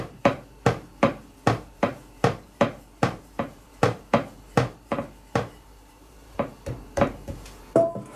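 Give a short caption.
Wooden rolling pin knocking and rolling on a marble board as flatbread dough is rolled out.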